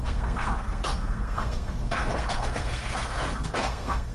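Scattered light taps and clicks, several in a few seconds, over a steady low hum: kittens moving about and playing with toys on the floor.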